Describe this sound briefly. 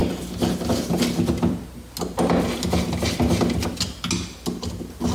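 Phillips screwdriver turning the small float-bowl screws into a Honda Foreman 450 carburetor: faint metal clicking and scraping of the driver tip in the screw heads, in several short runs with brief pauses between screws.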